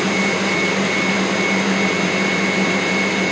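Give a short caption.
Hurco BMC 20 CNC vertical machining center milling metal: the spindle-driven end mill runs steadily through the cut with a high whine over a low hum.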